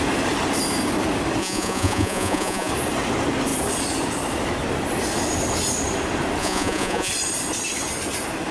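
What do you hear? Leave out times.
Double-stack container well cars of a freight train rolling past on a curve: a steady rumble of steel wheels on rail, with high-pitched wheel squeal coming and going.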